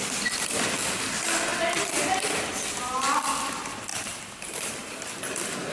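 Indistinct voices in a sports hall, with scattered sharp taps and knocks through them and the hall's echo around everything.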